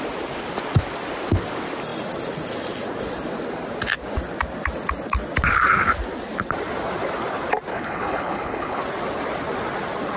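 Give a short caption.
A mountain stream's steady rush of water.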